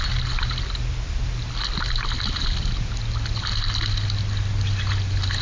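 A hooked trout splashing and thrashing at the water's surface beside the boat in about four short bursts, over a steady low hum.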